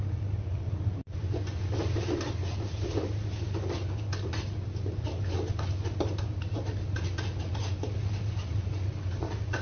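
Metal spatula scraping and clinking against a wok, stirring and pushing chili sambal paste around, in many quick irregular strokes over a steady low hum. The sound cuts out for an instant about half a second in, and the scraping thins out near the end.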